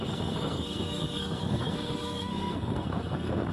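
Several motorcycle engines running together in a moving pack, with wind rushing over the microphone.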